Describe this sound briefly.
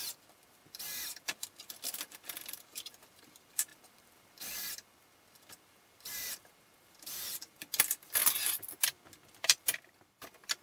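Workshop handling noise during a table-base glue-up: metal bar clamps and hand tools clattering and wooden parts knocking, in many short, irregular bursts.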